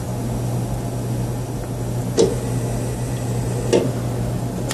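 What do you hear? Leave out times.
Allied Healthcare AHP300 transport ventilator cycling breaths into a test lung: soft valve clicks.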